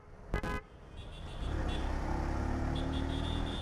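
A vehicle horn gives two short toots, about half a second apart. Then the Benelli motorcycle's engine and wind noise build into a loud, steady drone whose pitch rises slightly as the bike accelerates.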